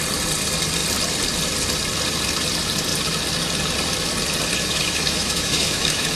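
Steady rush of running water in a coral holding tank, cutting in abruptly just after the start.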